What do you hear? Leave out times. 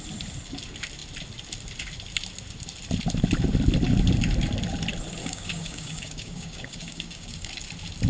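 Scuba diver's exhaled bubbles rumbling from the regulator, heard underwater through the camera housing.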